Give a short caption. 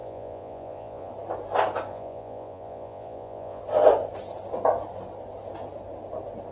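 Steady low room hum, broken by scattered short taps and knocks.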